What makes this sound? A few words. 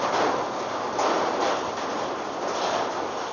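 machinery, crowd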